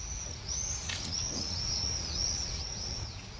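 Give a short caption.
Many small birds chirping in quick high calls, in dense spells, over a low steady background rumble. A few short knocks and rustles come from the foil-lined cardboard solar cooker panel being handled.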